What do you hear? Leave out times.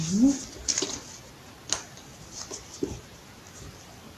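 Soft rustling and scraping of stretchy cotton sock loops being pulled through one another by hand in finger-knitting, with a few light clicks.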